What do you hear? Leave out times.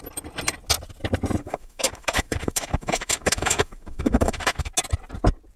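Steel parts of a motorcycle frame jig being fitted together by hand: clamp plates, bolts and square steel tubing clinking, knocking and scraping at irregular moments.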